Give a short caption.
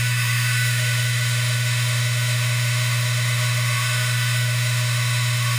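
Hobby CNC router cutting sheet stock: the spindle motor runs with a steady hum and whine as the bit mills the sheet.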